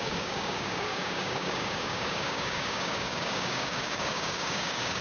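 Blue Basin Waterfall's water pouring down into its pool: a steady, even rush of falling water.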